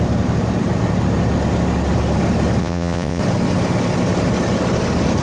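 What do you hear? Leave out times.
Passenger river boat's engine running with a steady low hum, over a continuous rush of water and air as the boat cruises along.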